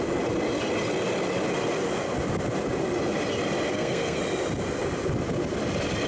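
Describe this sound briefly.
GO Transit bilevel passenger coaches rolling past close by as the train pulls out of the station and picks up speed.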